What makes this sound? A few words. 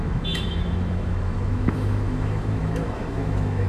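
traffic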